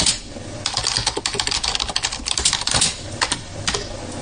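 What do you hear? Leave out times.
Typing on a computer keyboard.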